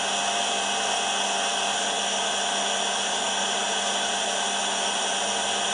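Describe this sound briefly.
CNC spindle motor run from a Bosch Rexroth EFC 5610 variable-frequency drive.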